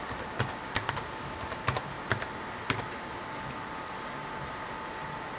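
Toshiba Satellite laptop keyboard being typed on: a quick, irregular run of keystrokes, then typing stops a little over two and a half seconds in.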